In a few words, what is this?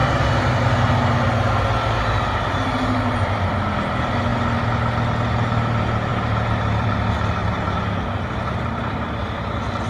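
semi truck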